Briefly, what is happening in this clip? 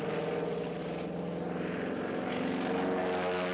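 Stearman biplane's radial engine and propeller droning steadily through aerobatics.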